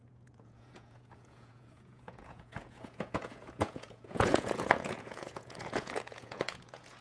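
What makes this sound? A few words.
food wrapper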